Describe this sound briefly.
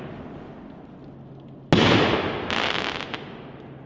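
Consumer canister shell fireworks firing and bursting: about a dozen sharp bangs, each trailing off in a long echo, some coming in quick pairs and triples.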